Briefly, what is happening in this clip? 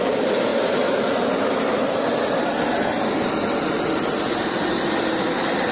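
Small gas turbine of a PST Jets turbine power generator running steadily at speed while driving its alternator and generating power: a loud, even jet roar with a thin high whine on top.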